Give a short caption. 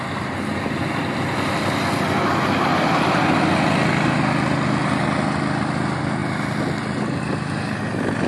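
Hustler Super Z zero-turn mowers running at steady engine speed, their blades cutting through tall dry grass.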